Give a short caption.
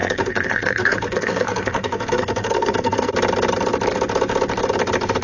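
Decent espresso machine's pump buzzing as it pushes water through the coffee puck during a turbo bloom espresso shot.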